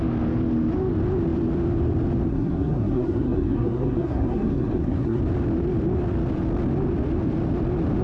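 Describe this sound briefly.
Racing hydroplane's engine running flat out, heard from on board as a loud, steady high engine note.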